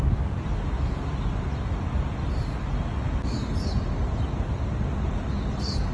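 Outdoor city ambience: a steady low rumble with a few short bird chirps, twice around the middle and once more near the end.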